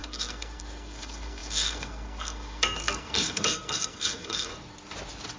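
Irregular metallic clicks and clinks of a ratchet winding M8 bolts into the threaded holes of a front brake disc, to jack the disc off the hub.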